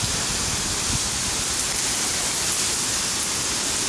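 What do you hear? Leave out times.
Heavy rain pouring down in a downpour, a steady even hiss.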